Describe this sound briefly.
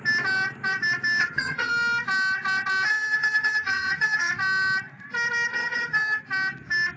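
Telolet horn on an odong-odong tourist train playing a fast multi-tone tune.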